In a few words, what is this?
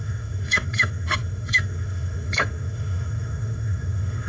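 falcon chick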